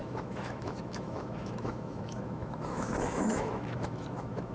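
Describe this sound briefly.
Close-miked eating sounds: chewing a mouthful of raw silchi (young gunnel fry) mixed with spicy seasoned vegetables.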